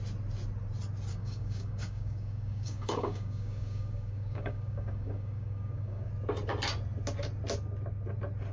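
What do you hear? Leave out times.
Sharp metallic clicks and knocks from hand tools being worked on a mini lathe's three-jaw chuck and tool post.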